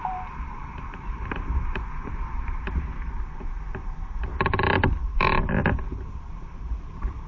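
Motorcycle riding along, with a steady low rumble from the engine and the wind. Two short, louder sounds come a little over half a second apart, about two-thirds of the way in.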